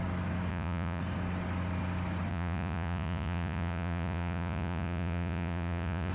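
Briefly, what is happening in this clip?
Cessna 177RG Cardinal's 200 hp Lycoming IO-360 four-cylinder engine and propeller droning steadily at full climb power. A thin steady whine sits above the drone while the retractable landing gear's hydraulic pump runs to raise the gear.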